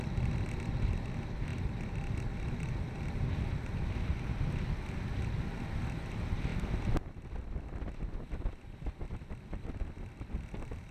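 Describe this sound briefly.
Wind buffeting the microphone of a camera mounted on a moving road bicycle, with road rumble underneath.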